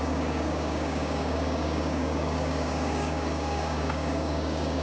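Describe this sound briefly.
An engine running at a steady, unchanging speed.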